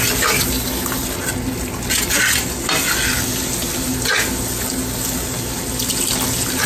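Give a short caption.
Beef broth pouring into a skillet of flour-coated onions and mushrooms as it is stirred into gravy, with a metal whisk scraping and clicking against the pan every so often.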